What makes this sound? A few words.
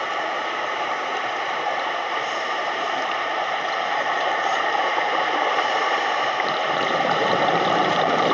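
water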